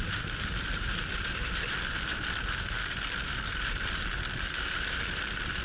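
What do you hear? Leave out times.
Steady noise of a car driving in rain, heard from inside the cabin: rain on the windscreen and tyres hissing on the wet road over a low rumble.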